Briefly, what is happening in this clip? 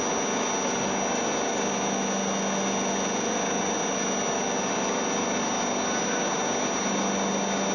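MK-65 screw oil press running under load as it presses nigella seed, its motor and drive making a loud, even mechanical noise with a thin, steady high whine.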